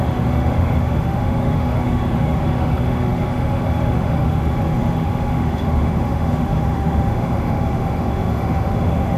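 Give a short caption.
Inside the cabin of an Iveco Crossway 14.5 LE bus with a Voith automatic gearbox, cruising steadily at highway speed: a low, even rumble of engine and road noise with a steady whine held over it.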